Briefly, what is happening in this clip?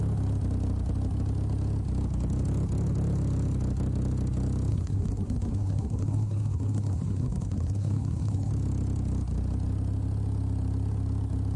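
Mitsubishi Lancer Evolution V's turbocharged four-cylinder idling loud and steady, heard close at the tailpipe.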